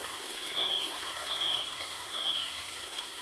Svatý Jan pod Skalou 40, 266 01 Svatý Jan pod Skalou, Czechia - healing spring of Saint Ivan
the sound of the water running from the spring in the cave of Saint Ivan in the Svatý Jan pod Skalou Monastery.